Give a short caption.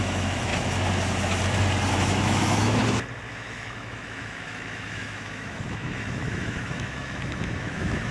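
Land Rover engines driving off-road along a muddy track: a steady low engine drone that rises slightly.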